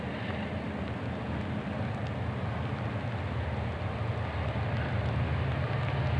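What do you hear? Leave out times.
Conrail diesel locomotives heading a freight train approach, their engines making a steady low rumble that grows gradually louder.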